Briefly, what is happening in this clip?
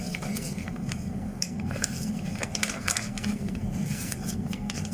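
Paper-wrapped hotel toiletry packets rustling and crinkling as a hand sorts through them in a clear plastic amenity tray.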